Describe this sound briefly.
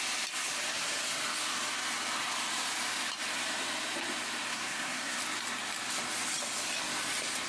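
Oxtail pieces sizzling steadily as they brown in caramelized sugar in a metal pot, with a spoon stirring them and a few sharp knocks of the spoon against the pot.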